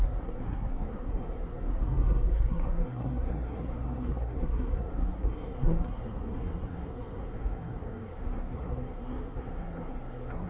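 A car on the move, recorded by a dashcam: a steady low rumble of engine and road, with one short thump about five and a half seconds in.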